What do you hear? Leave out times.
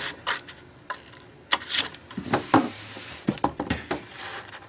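Scissors snipping through paper as a corner flap is cut, a string of short sharp snips.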